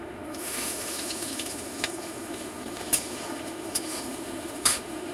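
Sliced onion hitting hot oil in a kadhai and sizzling, starting about half a second in, with a few sharp crackles or clicks as it is stirred.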